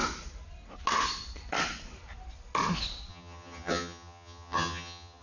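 Pickleball rally: paddles striking the plastic ball in six sharp pops, about one a second, each with a short echo.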